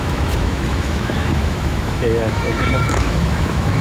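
A low, steady outdoor rumble from an open parking lot, with a voice saying "yeah" twice in the second half.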